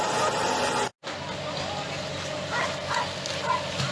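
People's voices and general commotion; the sound drops out completely for a moment about a second in. Afterwards it is quieter, and a dog barks a couple of times near the middle.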